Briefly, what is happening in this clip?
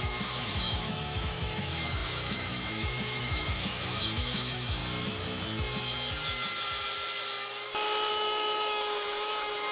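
Festool plunge track saw running as it cuts through plywood along its guide rail.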